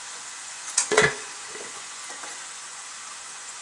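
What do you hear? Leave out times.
Oil sizzling steadily as suji gujiya deep-fry in a pan, with a steel slotted spatula knocking against the pan a few times as fried gujiya are lifted out.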